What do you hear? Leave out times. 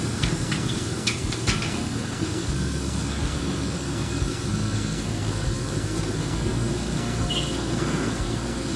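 Gas wok burner running with a steady low rumble under the sizzle of flat rice noodles being stir-fried in a wok, with a few sharp clanks of the spatula against the wok.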